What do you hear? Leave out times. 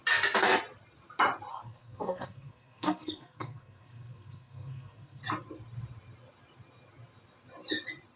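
Rice being dished from a rice cooker onto a ceramic plate: scattered knocks, clinks and scrapes of the cooker lid.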